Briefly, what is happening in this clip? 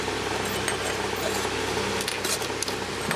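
A steady low hum, with a few light clicks and taps as test leads and a small circuit module are handled.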